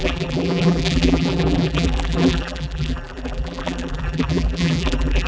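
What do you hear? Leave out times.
Wind rushing over the microphone of a bicycle in motion on a trail, mixed with the rolling noise and frequent small rattles and bumps of the ride.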